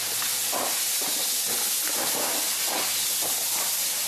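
A steady high-pitched hiss with a few faint knocks beneath it; the hiss cuts off sharply near the end.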